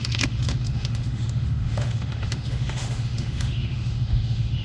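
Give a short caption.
Boat's canvas bimini top being folded down: its metal frame clicking and rattling and the fabric rustling.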